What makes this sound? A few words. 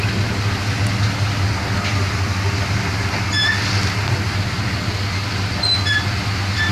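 truck engine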